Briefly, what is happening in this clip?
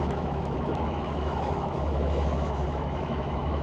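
Boat outboard motor running steadily, a constant low drone under the rush of churning prop wash and wind.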